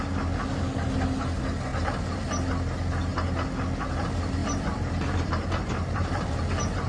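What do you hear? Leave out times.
Heavy diesel engine sound of RC construction models, a bulldozer and an excavator, running steadily with a rapid knocking chug.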